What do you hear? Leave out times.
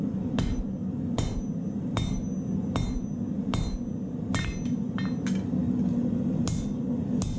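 Hand hammer striking hot steel on an anvil while forging a bolo knife blade.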